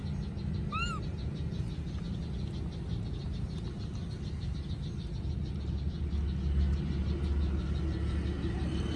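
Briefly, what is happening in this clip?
Outdoor ambience.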